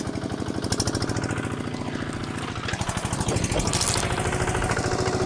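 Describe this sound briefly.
Single-cylinder Kubota RT140 diesel on a two-wheel walking tractor, running under load as it pulls a plough through wet paddy mud, with a rapid, even chatter of firing strokes.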